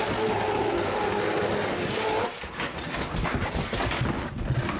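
A steady rushing noise for about two and a half seconds, then the crackle and rustle of cardboard and glossy paper being handled and leafed through.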